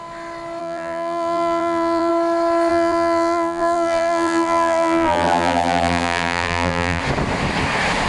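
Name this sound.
train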